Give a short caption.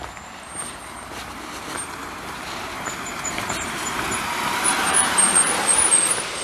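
A car driving past.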